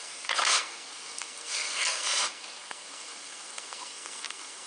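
The wooden hard shell of a homemade rooftop tent being lifted off its trailer base and tipped onto its side: a sharp knock with a short rustle about half a second in, then a scraping rustle at about two seconds.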